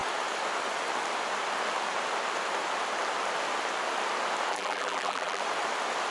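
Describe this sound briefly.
Heavy downpour: rain falling steadily in an even hiss, without a break.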